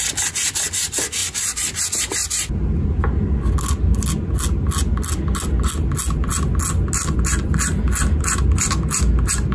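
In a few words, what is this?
hand sanding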